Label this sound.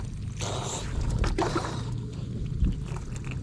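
pouring water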